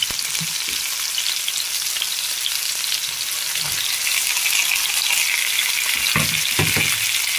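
Sliced onion and tomato sizzling in hot oil in a frying pan: a steady, crackling hiss. A couple of soft knocks come about six seconds in.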